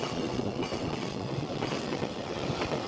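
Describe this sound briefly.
Long freight train of container wagons hauled by an electric locomotive, passing close by: a steady rumble of the wagons with wheels clicking over the rail joints.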